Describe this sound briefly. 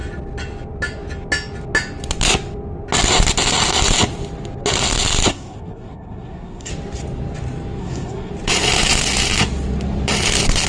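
Stick welder: a string of sharp clicks as the electrode is scratched on the thin square steel tube.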